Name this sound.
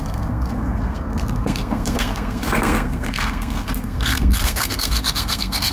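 sandpaper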